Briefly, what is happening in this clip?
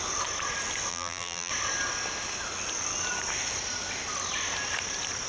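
Rainforest ambience: a steady high-pitched insect drone.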